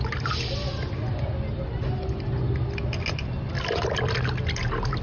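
Water sloshing, trickling and dripping as a small plastic toy tractor is dunked and rubbed by hand in a plastic tub of water, with light irregular clicks of plastic. A steady low hum runs underneath.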